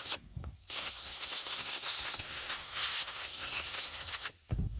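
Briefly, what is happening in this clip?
Compressed-air blow gun hissing as it blasts dirt and sawdust out of a chainsaw's clutch and sprocket area, in long blasts broken by several short pauses.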